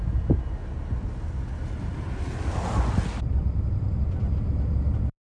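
Low, steady rumble of EMD diesel locomotives with wind noise on the microphone. A rushing hiss swells in the middle and cuts off abruptly. The sound stops dead about a second before the end.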